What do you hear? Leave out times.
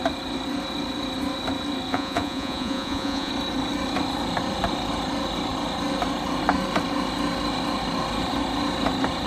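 Häussler dough mixer running on speed 2, kneading dough in its stainless bowl: a steady motor hum with frequent small clicks and knocks.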